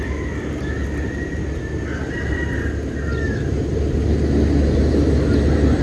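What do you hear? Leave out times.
Low rumble of road traffic, growing steadily louder.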